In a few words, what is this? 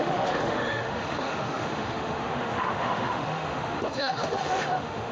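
voices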